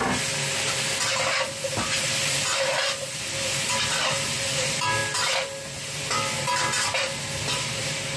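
Taro cubes and minced pork sizzling in hot oil in a metal wok while a spatula stirs them, scraping across the pan about once a second over a steady frying hiss.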